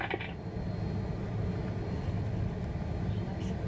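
Steady low rumble inside the cabin of an Airbus A330 taxiing after landing.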